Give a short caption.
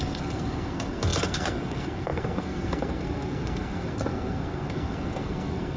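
Cabin noise of a 2010 Mazda 3 driving slowly: a steady hum of engine and road noise.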